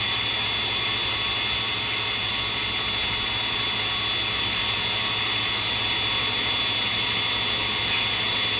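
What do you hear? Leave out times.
Sherline cam grinder's grinding-wheel spindle running steadily: a constant high-pitched whine over a hiss, with a low hum beneath.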